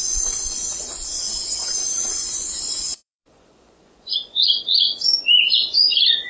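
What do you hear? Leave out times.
The last of a dog's bark.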